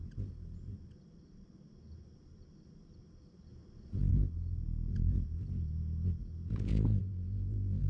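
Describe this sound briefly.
Ruby-throated hummingbird's wings humming low while it hovers at a nectar feeder.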